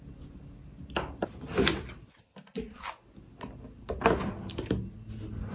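Small magnetic balls clicking and clacking against each other as a hexagon built from them is handled, in scattered clusters about a second in and again from about four to five seconds, over a faint steady low hum.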